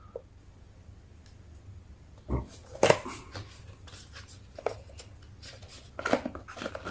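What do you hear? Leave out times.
A product box and its packaging being opened and handled by hand: a few scattered rustles and sharp clicks.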